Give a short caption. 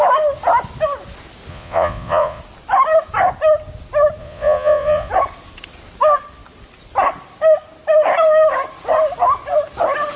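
Beagles giving tongue in cover, a rapid run of short barks mixed with drawn-out howling bawls, the baying of hounds working a rabbit's track.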